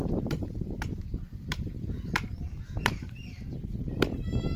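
Dry clay clods being pounded with a wooden pole to crush them for tandoor-making clay: about seven dull strikes at a steady pace, roughly one every two-thirds of a second.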